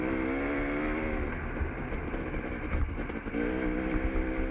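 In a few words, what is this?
dirt bike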